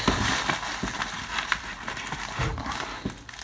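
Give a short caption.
Bubble wrap and a thin plastic bag crinkling and crackling as they are handled and unwrapped by hand, with many small irregular clicks.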